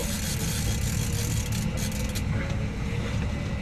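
Fishing boat's motor running steadily at trolling speed, a continuous low rumble. A hiss rides over it for the first two and a half seconds, then fades out.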